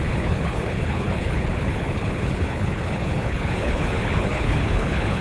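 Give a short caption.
Floodwater rushing over rock cascades in a river in flood: a steady roar of white water.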